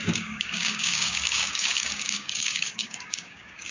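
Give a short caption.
Unboxing handling noise: scissors cutting a cardboard box, cardboard and plastic packaging rustling, and scattered clicks and knocks as the plastic toy blaster and its bag of foam darts are taken out and set down.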